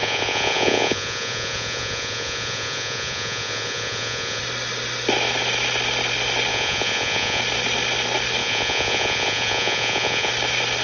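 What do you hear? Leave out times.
Samsung SpinPoint F1 500GB 7200 RPM hard drive spinning with a steady hum and hiss.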